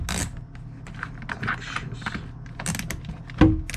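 Irregular clicks and knocks of a cordless drill and a plastic drum drain-auger attachment being handled and fitted together, with a louder knock near the start and another near the end.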